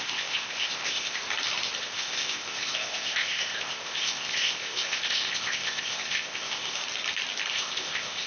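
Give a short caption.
Steady rain falling on wet stone and puddled ground.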